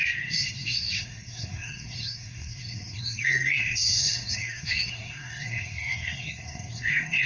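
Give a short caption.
Songbird nestlings begging in the nest.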